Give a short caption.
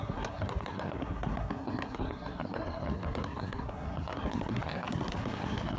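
Fireworks and firecrackers going off all across the city at once: a dense, continuous crackle of pops and bangs, near and far.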